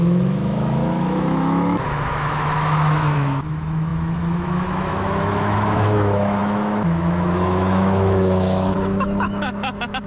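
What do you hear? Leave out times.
Cars accelerating past one after another on a wet road. Their engine notes rise and fall in pitch as each one pulls away, over the hiss of tyres on wet tarmac.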